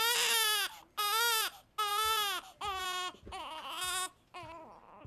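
Infant crying: a run of wails, each under a second long with short breaks between, that weaken into faint whimpers about four and a half seconds in.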